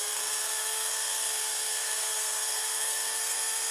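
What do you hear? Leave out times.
Electric drill spinning a power-steering motor armature with a steady whine while its commutator is smoothed with emery paper.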